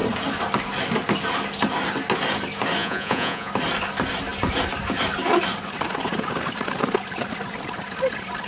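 A blade scraping along the lead cames of a leaded glass window in short, irregular strokes, scraping the lead back to clean metal.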